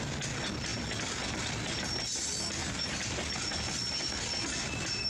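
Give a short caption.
Canadian Pacific freight train of covered hopper cars rolling past close by: a steady loud rumble of steel wheels on rail, with a thin high wheel squeal coming and going and clicks of wheels crossing rail joints.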